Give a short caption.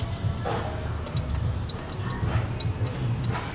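Scattered light metallic clicks and taps as a braided brake hose and its fitting are handled and a wrench is put on the fitting, over a steady low hum.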